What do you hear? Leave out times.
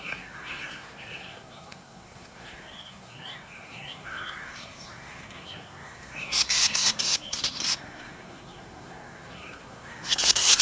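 Barn swallow nestlings begging for food at the nest.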